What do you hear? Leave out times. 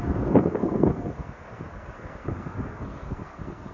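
Twin-engine jet airliner's engines at takeoff power during the takeoff roll.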